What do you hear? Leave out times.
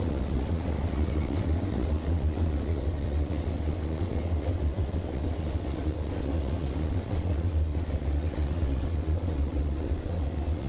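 Freight train of boxcars rolling past on the rails.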